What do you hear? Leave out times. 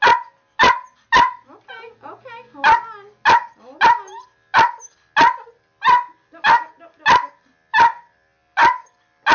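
Miniature poodle barking excitedly at its owner's arrival.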